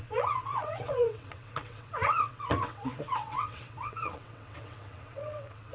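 Short, high-pitched whining calls that waver up and down in pitch, in two clusters, over a steady low hum.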